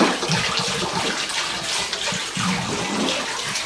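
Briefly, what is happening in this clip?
Water running and splashing steadily, with many small irregular splashes.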